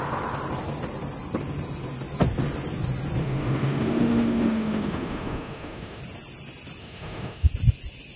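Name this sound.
insects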